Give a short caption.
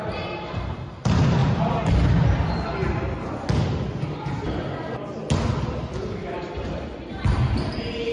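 Indoor volleyball play in a large gym: repeated sharp smacks of the ball being hit and bouncing on the gym floor, with players shouting and calling to each other.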